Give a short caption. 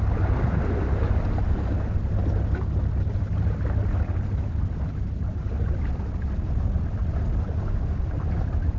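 Steady wind rumble on the microphone at the sea's edge, with a rushing wash of sea noise over it.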